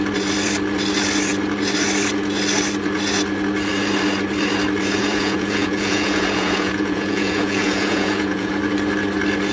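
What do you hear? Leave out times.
Wood lathe running with a steady motor hum while a hand-held turning chisel cuts a spinning oak handle blank: a continuous scraping cut of steel on wood, broken by brief gaps where the tool lifts off.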